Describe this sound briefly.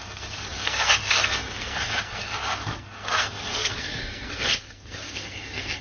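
A gloved hand wiping a rag over the engine's oil filter mounting face, cleaning where the filter's O-ring seals: irregular soft rubbing and scraping, with a few sharp clicks and knocks along the way.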